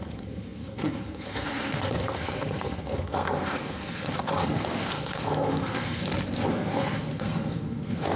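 Hands kneading and crumbling wet cement in a basin of watery slurry: irregular gritty crunching and wet squelching, with sharp crackles scattered through it, busier from about a second in.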